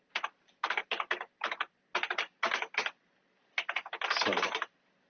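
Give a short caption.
Typing on a computer keyboard in short bursts of rapid keystrokes with brief pauses between them, as text is edited.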